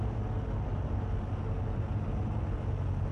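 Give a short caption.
Loud, steady wall of amplified noise from contact microphones on a calculator scraped against sandpaper and on an angle grinder cutting through a car tire, with a steady low hum underneath.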